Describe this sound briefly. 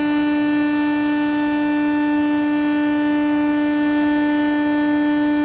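A signal horn sounding one long, unbroken blast at a steady pitch, the signal that accompanies a ship being launched down the slipway.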